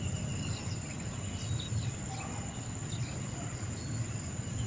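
Insects droning in one steady high-pitched tone, with a low rumble underneath.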